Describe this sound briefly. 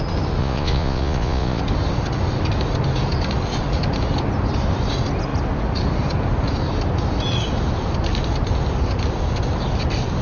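Aerosol can of wrinkle paint spraying: a steady hiss with a couple of short breaks between passes.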